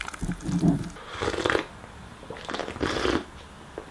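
A thick blended fruit shake poured from a blender jar into a mug, then drunk in a series of short gulps, about five in all.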